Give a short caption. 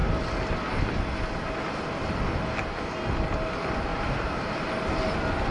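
Airbus A350-900's Rolls-Royce Trent XWB turbofan engines running as the airliner rolls along the runway: a steady deep rumble with a few thin whining tones over it.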